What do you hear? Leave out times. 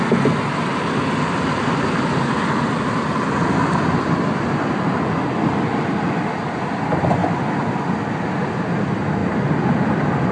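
Steady road and engine noise of a car driving at freeway speed, heard from inside the cabin.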